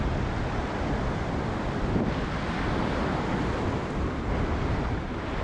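Steady wash of small surf breaking and running up a sand beach, with wind buffeting the microphone.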